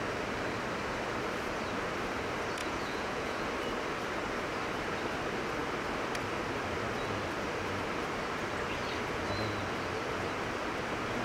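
Steady outdoor background noise, an even hiss without a clear rhythm, with two faint clicks and a few faint high chirps.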